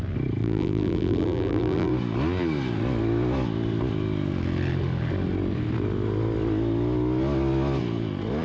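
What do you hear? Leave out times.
Pit bike's single-cylinder engine revving hard and dropping back over and over as it is raced on a dirt motocross track, its pitch climbing on each straight and falling off into the corners, heard up close from the bike itself along with rattling from the chassis.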